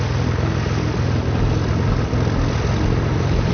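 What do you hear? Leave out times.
Single-engine light airplane's turbocharged piston engine and propeller running at low taxi power.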